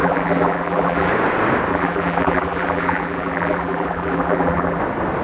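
Wind rushing over a helmet-mounted camera's microphone while skiing fast downhill, mixed with the steady hiss of skis carving on groomed snow; it swells near the end.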